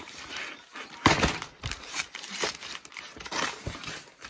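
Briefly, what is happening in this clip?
Plastic mailer bag being torn open and handled: irregular crinkling and tearing, with a few sharp snaps.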